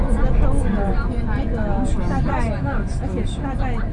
Tamsui Line, Taipei City, Taiwan - In the MRT